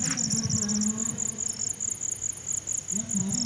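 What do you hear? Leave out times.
Crickets chirring in a steady, rapidly pulsing high trill. A few short low calls sound at intervals.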